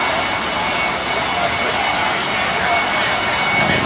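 City street traffic noise, a steady wash of passing cars and taxis, with faint voices mixed in.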